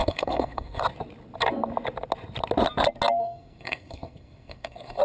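Handling noise from a GoPro camera and its gun mount being taken off and turned around by hand: a quick run of plastic clicks, knocks and rubbing against the camera's microphone for about three and a half seconds, then quieter with a few more clicks near the end.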